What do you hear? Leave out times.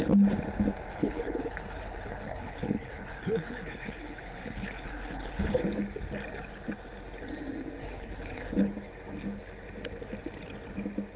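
Muffled underwater noise heard through a submerged camera: a steady hiss and rumble of water with occasional gurgling and scattered sharp knocks.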